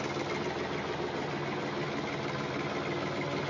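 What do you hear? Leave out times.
Heavy farm machine's engine running steadily at a constant speed.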